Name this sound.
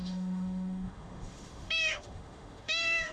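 cat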